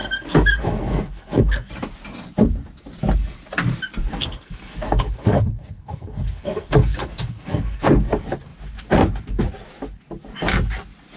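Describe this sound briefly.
Moulded plastic cover being worked back onto a backhoe's pilot control pedestal: irregular knocks, clicks and scraping of hard plastic, in bunches with short pauses.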